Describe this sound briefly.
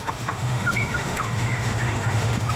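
Young chickens peeping and clucking.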